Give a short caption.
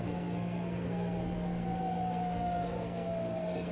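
Inside a JR 205 series 5000 electric train, the Toyo IGBT-VVVF inverter and traction motors whining in tones that fall in pitch.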